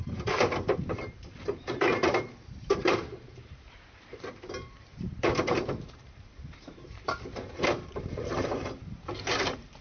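A series of irregular knocks and clatters, roughly one every second or two, with quieter handling noise between them.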